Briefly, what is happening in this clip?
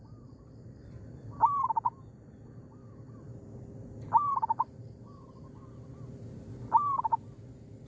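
Zebra doves (perkutut) cooing.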